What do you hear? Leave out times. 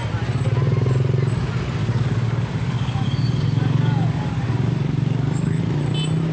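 Slow street traffic of motor scooters and cars.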